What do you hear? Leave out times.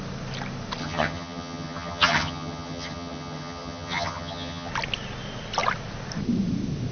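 Waterside ambience.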